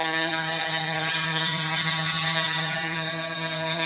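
Small handheld electric motor held against a gyroscope's rotor, spinning it up to full speed: a steady buzzing whine at an even pitch.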